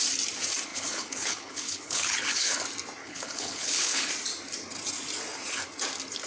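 Steel spoon stirring semolina dosa batter in a steel bowl as water is mixed in to thin it, faint and irregular, with soft liquid stirring and scraping against the bowl.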